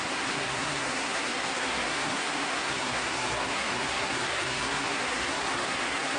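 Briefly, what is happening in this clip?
Rain falling, a loud steady hiss.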